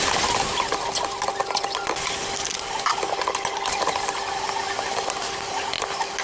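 Spatula scraping and knocking against a non-stick frying pan as minced beef with chopped carrots and onion is stirred. It comes as irregular clicks and short scrapes.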